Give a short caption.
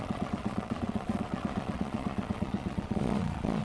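Yamaha YZ250F's single-cylinder four-stroke engine idling steadily just after a test start.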